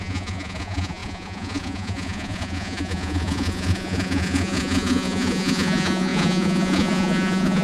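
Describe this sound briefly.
Cicaré single-seat light helicopter hovering low, its engine and rotor running with a steady drone.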